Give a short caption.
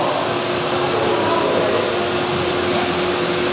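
A loud, steady machine whir with a faint held hum.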